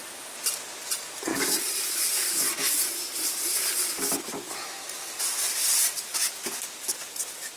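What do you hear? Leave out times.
Metal clinks, knocks and rubbing as a Panhard flat-twin piston is lubricated and worked by hand into its cylinder, with two stretches of hiss early on. The piston goes in stiffly because it is too big for the bore.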